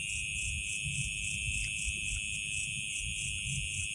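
Chorus of night insects trilling steadily at a high pitch, with a faint low rumble beneath.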